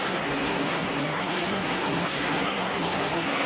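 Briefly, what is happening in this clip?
Napkin paper converting machines running together, the color printing unit's rollers feeding paper: a steady, loud, even mechanical din.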